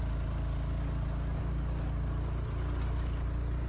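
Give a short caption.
A motor vehicle's engine running steadily, a constant low drone with no change in pitch.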